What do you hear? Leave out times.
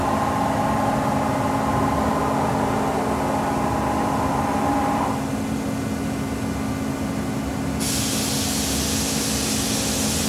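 Haas VF-7/40 vertical machining center running, with steady machine whines that change pitch a few times.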